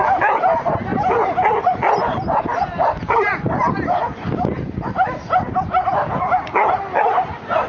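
A dog barking over and over, several short barks a second, without a break.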